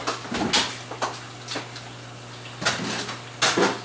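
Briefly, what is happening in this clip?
Refrigerator being opened and items put back on its shelves: a series of separate knocks and clunks, with a steady low hum underneath.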